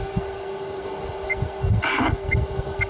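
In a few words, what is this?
radio beeps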